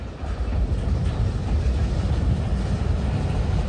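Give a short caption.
Freight cars of a manifest train rolling past: boxcars and centerbeam flatcars giving a steady low rumble with irregular knocks and clatter from the wheels.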